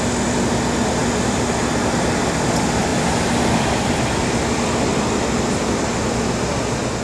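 Steady outdoor background roar with the low hum of a running car engine, fading out in the last second.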